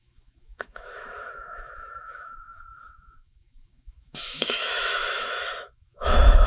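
Human breathing, three long breath sounds one after another, the last the loudest with a low rumble under it.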